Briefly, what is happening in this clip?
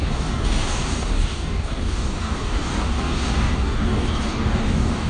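Cummins ISL9 diesel engine and drivetrain of a 2015 Nova Bus LFS city bus, heard from inside the passenger cabin, running with a steady low drone.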